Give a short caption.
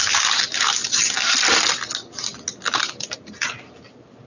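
Plastic wrapper of a baseball card pack being torn open and crinkled.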